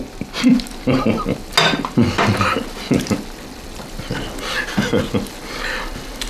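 Tableware clatter: a plate and cutlery knocking and clinking during a meal. There is a run of sharp clicks in the first two or three seconds, with softer, sparser ones after.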